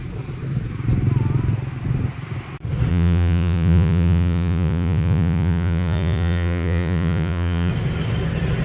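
Outdoor ambience with low wind rumble and people's voices, which cuts off abruptly about two and a half seconds in. Steady street traffic noise of scooters and motorbikes takes over and runs louder.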